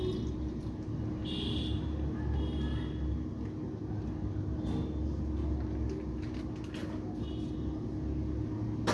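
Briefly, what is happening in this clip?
A steady low rumble runs throughout while a plastic milk pouch crinkles a few times as milk is emptied from it into a steel pot.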